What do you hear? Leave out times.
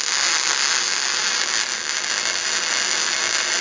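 MIG welding arc running a root bead on a pipe coupon.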